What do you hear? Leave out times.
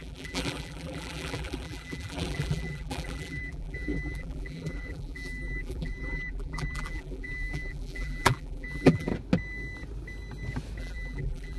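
A vehicle's reversing beeper sounding one high steady tone in long beeps with short even gaps, over a low engine rumble.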